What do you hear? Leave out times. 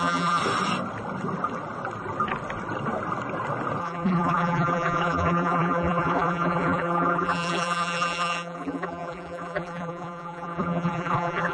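Scuba diver breathing through a regulator underwater.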